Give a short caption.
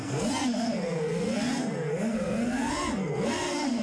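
Brushless motors and propellers of a 5-inch Realacc Real5 FPV racing quadcopter whining in flight. The pitch rises and falls continually as the throttle changes.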